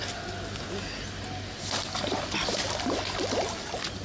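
A burst of splashing and slapping starting about two seconds in, as a large striped catfish is dropped back into the lake and thrashes at the water's edge.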